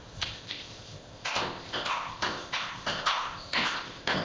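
Table tennis rally: the celluloid ball clicks sharply off bats and table. There are a couple of lighter taps near the start, then a steady back-and-forth of hits about three times a second from about one and a half seconds in.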